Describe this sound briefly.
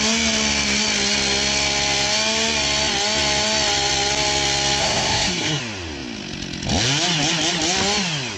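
Gas chainsaw cutting into the base of a large tree trunk, running at full throttle and sagging in pitch as it bites into the wood.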